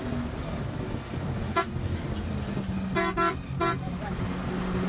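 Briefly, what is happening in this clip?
Coach bus engine and road noise droning steadily inside the cab.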